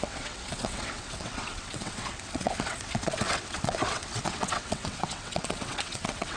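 Hoofbeats of a chestnut hunter horse trotting on sand arena footing, a string of sharp strikes that grow louder as the horse passes close about two and a half to four and a half seconds in.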